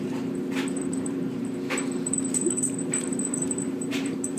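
Small dachshund nibbling kernels off a cooked cob of corn held in hand: quick chewing clicks and smacks, loudest between two and three seconds in, with a few short breathy puffs.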